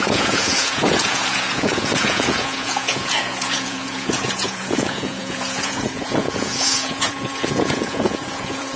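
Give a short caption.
Water splashing irregularly as a tiger shark thrashes at the surface alongside a boat.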